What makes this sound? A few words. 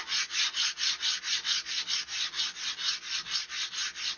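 hand sanding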